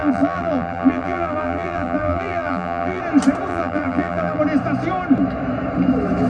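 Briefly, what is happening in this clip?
Televised football match audio playing: overlapping voices over a steady stadium crowd noise.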